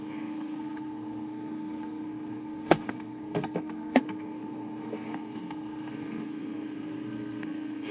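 Clunks from a loose minivan seat being shifted: four sharp knocks about three to four seconds in, the first the loudest, over a steady hum.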